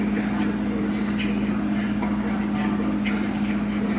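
Speed Queen front-load washer spinning its drum: a steady, even motor and drum hum, with faint intermittent swishes above it.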